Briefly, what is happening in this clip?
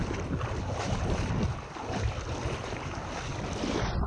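Water heard from a camera held underwater: muffled, low sloshing with scattered knocks and bubbling.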